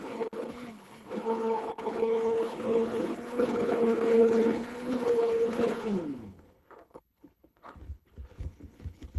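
Sunbeam immersion blender running in a bowl of thick homemade liquid soap, a steady motor whine that dips briefly about a second in. About six and a half seconds in it falls in pitch and stops, and faint handling knocks follow.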